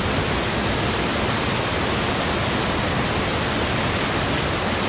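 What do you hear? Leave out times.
Steady rain hiss of a thunderstorm.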